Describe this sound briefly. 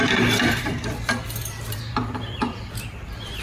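Irregular metal clinks and clicks as diamond tooling plates are fitted and locked onto the grinding heads of an HTC 800 concrete floor grinder, over a faint steady low hum.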